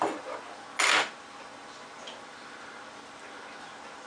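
Brief handling noises: a soft scuff right at the start, then one sharp click about a second in, over faint room tone.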